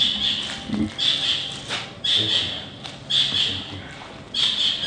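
Slow footsteps crunching on rubble and debris on a concrete floor, about one step a second, each a sharp crunch that fades quickly.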